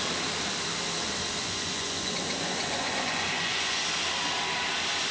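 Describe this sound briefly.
Fiber laser cutting machine cutting sheet steel.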